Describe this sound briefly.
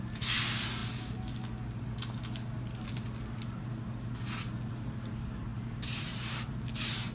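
Hands crushing soft powdery balls and rubbing through loose powder: soft crunching and hissing rustles that come in irregular bursts, over a steady low hum.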